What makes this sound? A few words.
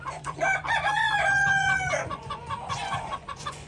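rooster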